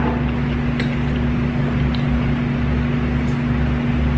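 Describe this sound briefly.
Steady mechanical hum with a few faint, light clicks.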